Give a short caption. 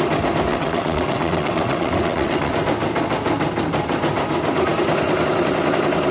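CNY E900 portable computerized embroidery machine stitching a design, its needle running up and down in a rapid, even clatter under a faint motor whine.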